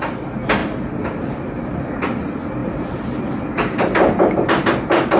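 Chalk drawing on a blackboard: a few scattered strokes at first, then a quick run of short taps and scrapes in the last two seconds.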